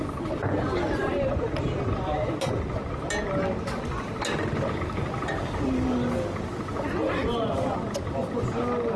langenfeld, wasserskianlage - langenfeld, wasserski schwungrad
automtische wasserskianlage, nachmittags
hier: schwungrad mit transport der haltebügel
soundmap nrw - sound in public spaces - in & outdoor nearfield recordings